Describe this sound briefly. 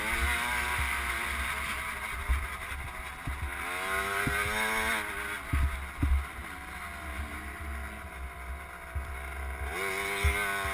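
KTM SX50 mini motocross bike's small two-stroke single-cylinder engine, heard close from the onboard camera, revving up and dropping back again and again as the throttle is opened and closed around the track. Low wind rumble on the microphone underneath.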